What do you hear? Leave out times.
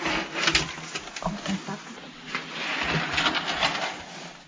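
Rustling of fabric from bedding, a bunk curtain and clothing.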